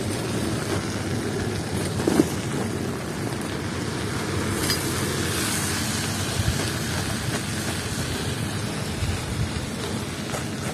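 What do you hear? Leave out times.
Food sizzling over a wood fire's embers, a steady hiss with a few sharp pops and crackles.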